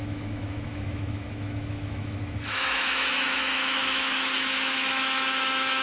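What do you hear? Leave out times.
New Holland CR10.90 combine harvester running steadily under load.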